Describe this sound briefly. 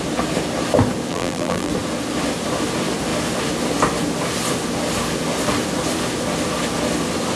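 Butter-and-flour roux with diced jalapeños cooking in a pot: a steady sizzling hiss, with a few light clicks of a utensil against the pot as it is stirred.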